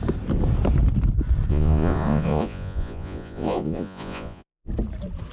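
Knocking and rustling of gear being handled on a plastic kayak close to the camera, with irregular thumps and scrapes; the sound cuts out for a moment about four and a half seconds in.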